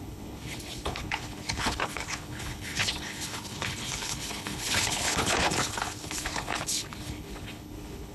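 Printed paper sheets rustling and crinkling as they are flipped over by hand: a run of short rustles and ticks, loudest about four and a half to five and a half seconds in.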